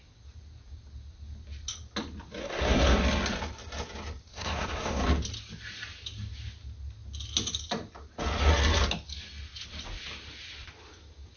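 Pounce wheel rolling along the lines of a paper sign pattern, perforating it, in several strokes of up to about a second and a half each with short pauses between.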